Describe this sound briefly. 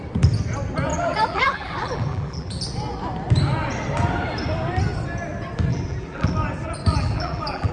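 A basketball bouncing repeatedly on a hardwood gym floor during play, short low thuds, with voices of players and spectators echoing in the large gym.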